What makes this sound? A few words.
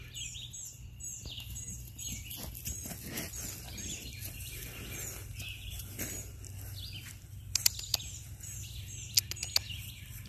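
bird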